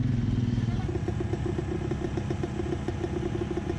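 A small engine running: a steady low hum that changes about a second in to an even, rapid pulsing.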